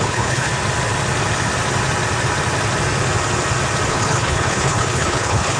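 Mercedes-Benz W163 ML-Class engine idling steadily, heard from underneath beside the power steering pump, running for a leak check on the newly replaced pressure hose. The sound cuts off suddenly near the end.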